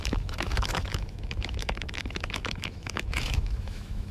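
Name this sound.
plastic bag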